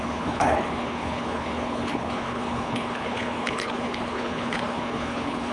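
Light metallic clinks and taps of a steel socket on a cordless drill/driver being fitted onto a fitting in an aluminium hydraulic coupler block, with one louder knock about half a second in, over a steady background hum.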